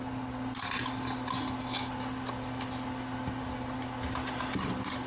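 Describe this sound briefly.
Small plastic clicks and clatters as a security camera's plastic housing and circuit board are handled and fitted back together.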